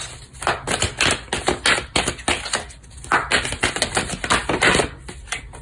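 A deck of paper message cards being shuffled by hand: a run of quick, irregular card snaps and slaps, several a second, with louder snaps about three and four and a half seconds in.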